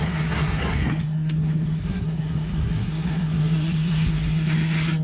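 An engine running steadily, a constant low hum with a broad hiss over it. There is a sharp click just before it cuts off abruptly near the end.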